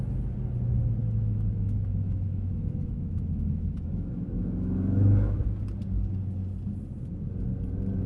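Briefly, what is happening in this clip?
Ford Focus RS engine heard from inside the cabin, pushed around a wet circuit.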